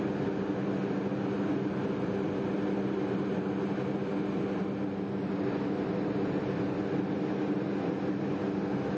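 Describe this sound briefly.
Steady drone of a tanker's engine and machinery heard on deck as the ship comes in to berth, a constant hum holding several low tones.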